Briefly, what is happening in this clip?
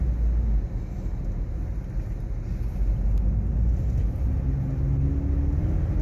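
Road and engine noise heard inside a moving car: a steady low rumble, with the engine note rising and falling briefly a few times.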